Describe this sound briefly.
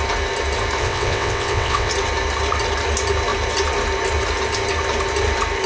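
KitchenAid Artisan stand mixer running steadily with its wire whisk, beating eggs and water in a stainless steel bowl.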